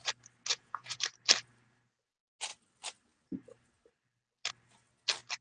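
Plastic clicking and clacking of a 7x7 speedcube's layers being turned quickly by hand, in irregular runs of turns with a short pause about two seconds in.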